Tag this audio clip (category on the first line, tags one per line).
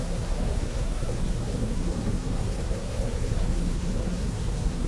Soundscapes > Nature
artistic-intervention
weather-data
phenological-recording